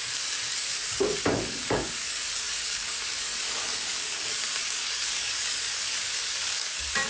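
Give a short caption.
Vegetables sizzling in hot olive oil in a deep non-stick frying pan while a wooden spatula stirs them, knocking and scraping against the pan.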